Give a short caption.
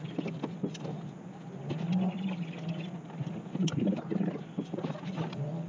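Scattered clicks and knocks of hands working a metal intake pipe and its C clamp into place at the turbo in a BMW B48 engine bay, over a steady low hum.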